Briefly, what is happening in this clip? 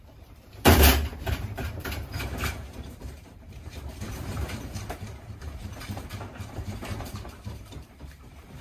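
A house's contents rattling and clicking over a low rumble as an earthquake shakes the building.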